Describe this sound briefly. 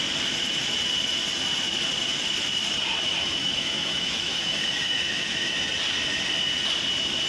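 Noble Industries linear CNC lathe turning a small metal part: the spindle and pneumatic chuck spinning at speed while the tool cuts, giving a steady machining noise with a constant high whine.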